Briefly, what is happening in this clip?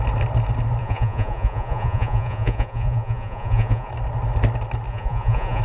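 Steady wind rumble and rolling noise picked up by a handlebar-mounted GoPro on a moving bicycle, with frequent small clicks and rattles as it rides over the pavement.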